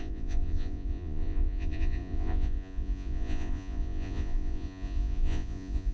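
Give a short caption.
Wind and ride rumble buffeting a bicycle-mounted action camera's microphone as the bike rolls over a rough dirt track.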